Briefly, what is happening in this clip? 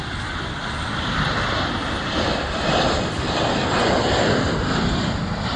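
Airliner engines running at high power as the plane takes off and climbs away.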